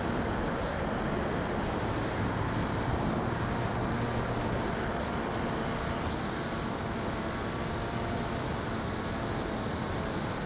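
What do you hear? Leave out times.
Brushless electric motor and 9x6 propeller of a Bixler 2 foam RC plane running steadily in flight, heard from a camera on the airframe: a continuous buzzing drone under wind noise.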